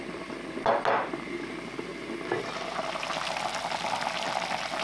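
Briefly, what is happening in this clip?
Beef broth with vegetables bubbling at a steady simmer in an enamelled cast-iron braiser.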